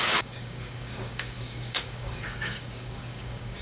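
Bathroom sink faucet running water over a toothbrush, shut off sharply about half a second in. After that there are only a few faint clicks.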